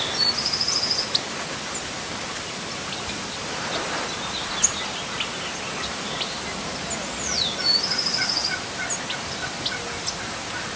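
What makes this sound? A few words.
turkey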